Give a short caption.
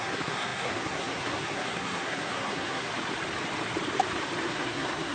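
Small rocky stream running steadily over stones, an even rush of shallow water.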